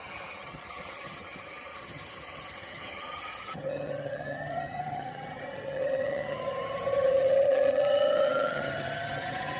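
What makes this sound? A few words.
RC helicopter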